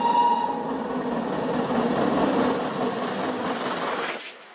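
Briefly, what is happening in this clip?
GWR Castle class four-cylinder 4-6-0 steam locomotive 5043 Earl of Mount Edgcumbe running through a station at speed.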